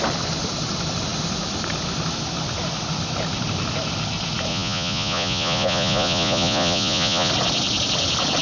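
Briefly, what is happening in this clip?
Evening marsh ambience.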